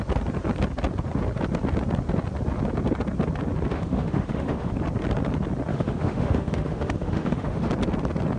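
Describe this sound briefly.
Hurricane wind and driving rain buffeting the microphone.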